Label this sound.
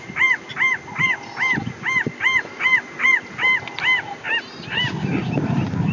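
animal call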